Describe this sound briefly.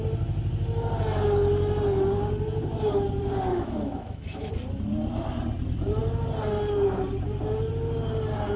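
New Holland skid steer loader running under load, its engine rumbling with a whine that rises and falls as it drives and works the loaded bucket.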